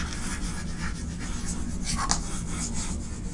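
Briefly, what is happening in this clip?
Chalk writing on a chalkboard: an irregular run of short scratchy strokes and taps as words are written out.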